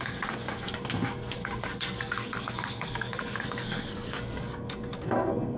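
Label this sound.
spray paint can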